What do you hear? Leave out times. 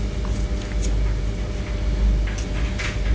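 Double-panel radiator being lifted and hooked onto its wall brackets.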